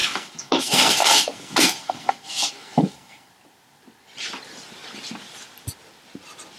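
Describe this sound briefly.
A cat scrabbling and moving about on cardboard and a wooden floor.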